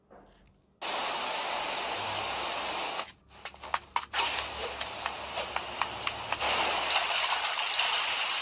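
Soundtrack of an anime fight clip playing back: a loud, steady rushing hiss that cuts in suddenly about a second in, drops out briefly with a few sharp clicks around three and a half seconds in, then carries on.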